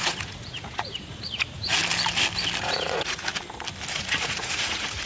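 Thin plastic bag crinkling and rustling in irregular bursts as a hand rummages in it for rambutans, with small clicks of the fruit being handled.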